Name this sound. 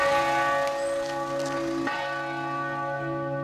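church bell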